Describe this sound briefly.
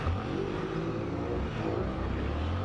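Honda XRE 300 motorcycle engine under way, its pitch rising and falling again and again as the rider accelerates, changes gear and eases off.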